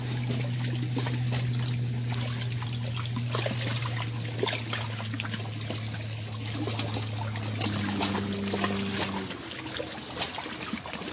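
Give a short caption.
Trickling water.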